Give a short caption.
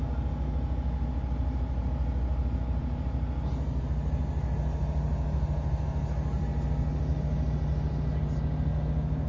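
Light propeller aircraft's engine droning steadily in flight, heard from inside the cockpit with a constant low hum and a hiss of airflow over it.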